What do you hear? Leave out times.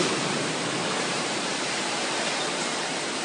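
Steady machinery noise from a low gantry palletizer stacking cartons. A few brief louder bumps stand out.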